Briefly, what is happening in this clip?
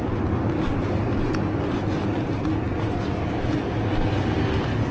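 A car passes on the road.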